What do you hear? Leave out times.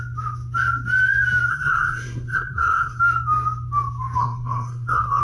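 A man whistling a wandering, bird-like tune in short phrases, the pitch sliding up and drifting down.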